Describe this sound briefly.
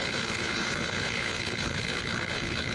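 Suzuki RC80 motorcycle's two-stroke engine running at a steady pitch while ridden at an even speed, with wind noise on the microphone.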